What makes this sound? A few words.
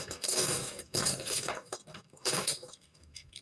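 jewellery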